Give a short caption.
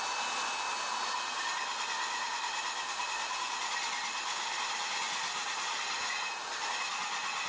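Cordless drill with a hole saw boring into a firebrick.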